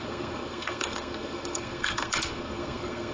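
Computer keyboard keystrokes: a few taps about half a second in, then a quick burst of keys around two seconds in.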